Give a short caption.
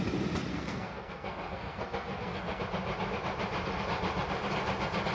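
Coaches rolling past close by, their wheels clicking rhythmically over the rail joints.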